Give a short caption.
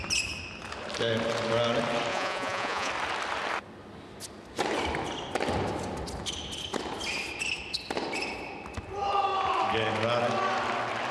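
Tennis rally on an indoor hard court: the ball is struck by rackets and bounces on the court in a run of sharp knocks, with short high squeaks from the players' shoes.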